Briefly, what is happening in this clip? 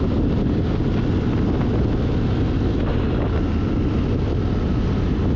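Motorcycle cruising at road speed: a steady engine drone mixed with heavy wind noise on the microphone.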